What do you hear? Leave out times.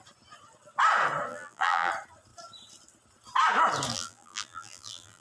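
A dog barking at another dog in a tense face-off.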